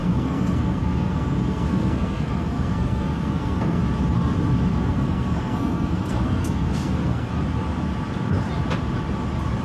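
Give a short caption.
Passenger train running along the track: a steady rumble with a thin constant tone above it and scattered clicks and knocks.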